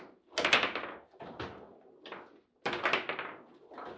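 Foosball table in play: sharp wooden and plastic knocks of the ball and rod men striking and the rods banging against the table, in two loud clusters about a second in and near three seconds, with lighter knocks between.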